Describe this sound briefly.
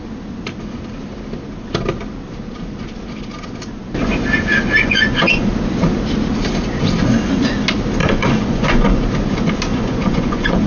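Light metallic clicks of a screwdriver working screws out of the Kaypro II's sheet-metal chassis.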